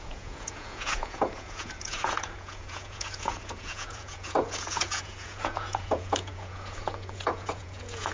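Irregular light clicks, taps and rubs as a gloved hand works a coolant hose and plastic thermostat housing loose, over a faint low steady hum.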